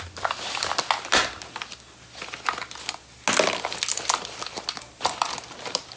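Makeup items and packaging handled on a counter: rustling and crinkling with scattered clicks and taps. A sharp click about one and a half seconds in is the loudest.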